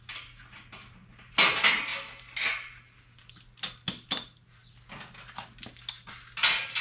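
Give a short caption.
Metal parts clanking and rattling as they are handled: irregular knocks and clinks with short ringing, coming in clusters with brief pauses between them.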